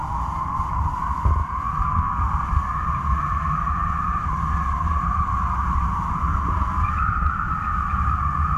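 Wind on a camera rigged on a kite's taut flying lines: a steady whistling hum that wavers slightly in pitch, over low wind buffeting.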